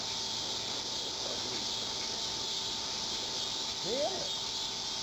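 Steady high-pitched chorus of insects buzzing, with a brief rising sound about three and a half seconds in.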